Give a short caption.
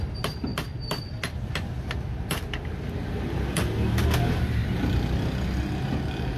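Hammer striking a rusty iron antique padlock held against a bench vise: a long series of sharp, irregularly spaced metallic knocks over a steady low rumble.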